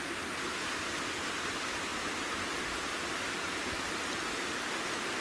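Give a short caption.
Steady rush of water from a mountain stream and waterfalls in a rocky gorge.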